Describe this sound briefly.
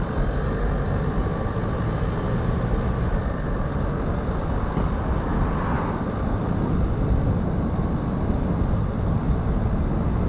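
A car driving on city streets: steady road noise from the tyres and engine.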